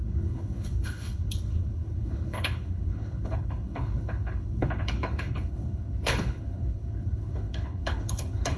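Scattered light clicks and taps from a ratchet and socket on the crankshaft bolt as a Gen 2 Coyote V8 is turned over by hand to check the new cam timing. One sharper click comes about six seconds in, and a quick run of clicks near the end.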